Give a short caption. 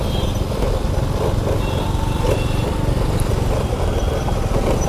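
Scooter engine running at low speed with a steady low rumble, the scooter bumping along a rough dirt road shoulder. A few faint, brief high tones sound in the background traffic.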